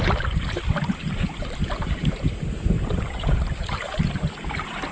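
Wind buffeting the microphone in uneven low rumbles, over shallow sea water lapping, with many small scattered ticks and splashes.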